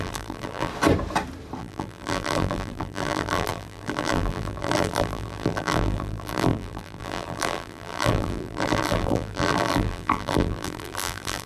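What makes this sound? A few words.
wood carving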